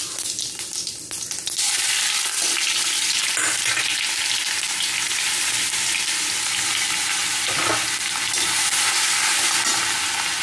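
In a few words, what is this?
frying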